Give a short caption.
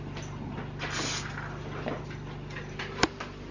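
Aerosol cooking spray hissing in three short bursts as a small non-stick pancake pan is greased.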